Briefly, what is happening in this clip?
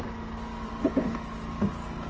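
A steady low mechanical hum, like a motor running.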